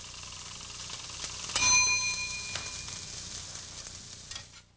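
Hamburger patties sizzling in a frying pan. About two seconds in, a kitchen timer bell rings once and rings on for about a second, signalling that the first side is done. The sizzle cuts off suddenly near the end.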